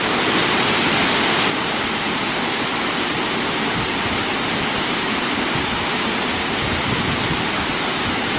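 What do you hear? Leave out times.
Waterfall rushing: a steady, dense roar of falling water.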